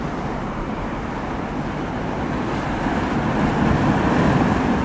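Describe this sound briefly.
Sea waves breaking and washing over shoreline rocks.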